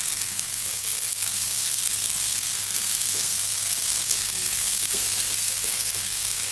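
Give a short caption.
Marinated chicken pieces sizzling steadily in hot coconut oil on high flame, stirred and turned with a wooden spatula in a non-stick pan, with scattered light knocks and scrapes of the spatula.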